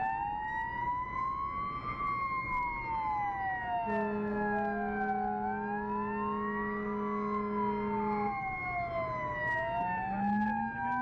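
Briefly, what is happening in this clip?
Renault GBA fire engine's siren wailing, several rising-and-falling tones overlapping.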